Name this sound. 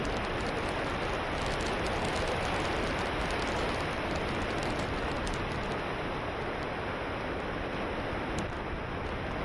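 wind noise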